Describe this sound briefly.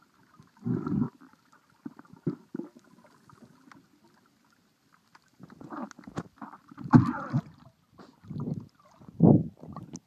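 Muffled underwater noise picked up by a handheld underwater camera: a low swishing of water.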